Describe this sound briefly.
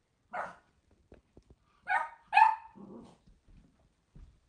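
Cavalier King Charles spaniel puppy barking: about ten short, sharp barks with uneven pauses, some coming in quick pairs.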